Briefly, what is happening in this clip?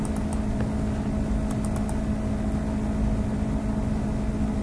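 Steady low hum, with a few faint computer mouse clicks.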